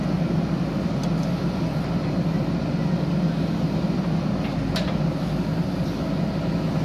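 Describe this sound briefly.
JCB 3DX backhoe loader's diesel engine running steadily at working revs while the backhoe arm is worked, with a few faint clicks and knocks over it.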